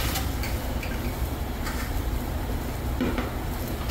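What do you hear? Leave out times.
A few faint taps and clicks as eggs are handled from a carton and set into a pot of boiling water.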